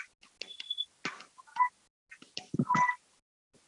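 Mostly quiet, with a few faint short clicks and brief tone blips as hands center terracotta clay on a small motorised portable pottery wheel.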